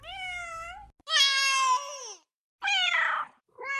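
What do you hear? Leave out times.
Domestic cat meowing over and over, about fourteen meows.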